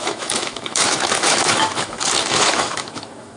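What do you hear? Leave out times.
Clear plastic accessory bags crinkling as hands open them and pull out the parts inside.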